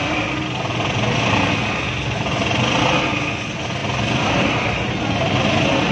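Steady street noise dominated by a running engine drone, with voices mixed in; it drops off suddenly just before the end.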